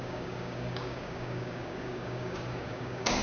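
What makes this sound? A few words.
machinery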